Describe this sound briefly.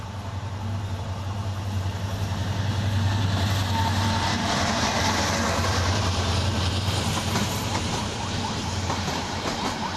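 A Bangladesh Railway diesel-hauled intercity passenger train passes at low speed.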